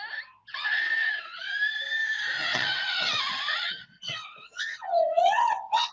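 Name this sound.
human voice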